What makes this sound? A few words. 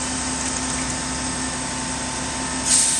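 garbage truck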